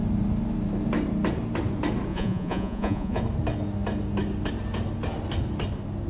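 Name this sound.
demolition hammer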